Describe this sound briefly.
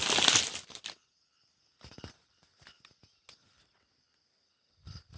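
Close rustling and crackling of dry grass and the coarse bristles of a downed wild boar as it is handled, in two longer bursts with scattered short crackles between them. A faint steady high-pitched drone of night insects runs underneath.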